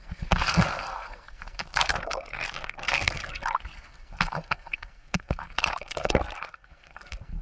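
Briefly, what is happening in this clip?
Sea water sloshing and splashing right at the microphone in small surface waves, with frequent short sharp knocks.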